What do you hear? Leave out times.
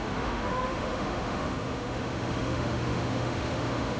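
Woodmaster four-axis CNC copy-shaping spindle moulder running, its cutter and sanding spindles machining a curved wooden workpiece: a steady machine noise of cutting and rubbing with a few steady tones through it.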